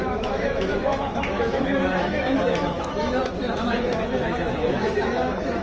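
Several people talking over one another, with occasional short sharp knocks of a knife blade on a wooden chopping block.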